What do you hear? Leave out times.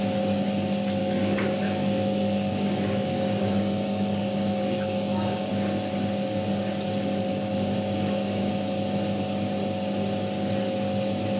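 Światowit M4 impeller washing machine running, its SED-110-4 capacitor motor humming steadily while the impeller churns water and clothes in the tub. A few faint clicks come through now and then.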